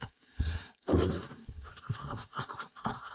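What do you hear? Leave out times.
A pen writing on paper: faint, short, irregular scratches of the pen strokes as a word is written.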